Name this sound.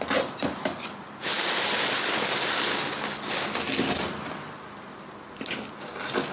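potting soil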